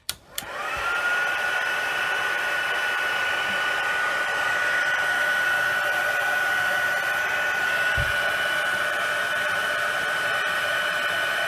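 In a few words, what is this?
heat gun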